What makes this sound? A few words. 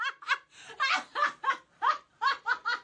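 laughter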